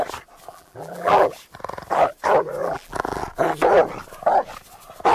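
Dog barking aggressively in a rapid string of about eight short, loud barks.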